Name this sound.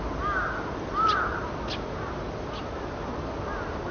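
bird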